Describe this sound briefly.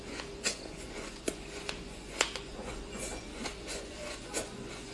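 Shaved ice being bitten and chewed.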